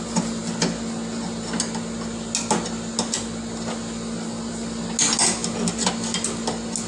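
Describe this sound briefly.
Screwdriver working on the screws holding a microwave oven's magnetron, giving irregular metallic clicks, taps and scrapes against the sheet-metal housing. A steady low hum runs underneath.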